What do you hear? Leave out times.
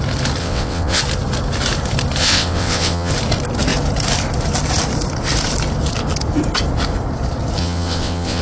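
Irregular crackling and scraping with scattered sharp clicks, from a bag of patching mix being mixed with water in a bucket, over a steady low hum.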